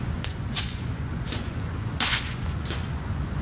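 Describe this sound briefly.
Airsoft shooting at a target with an A&K SR25.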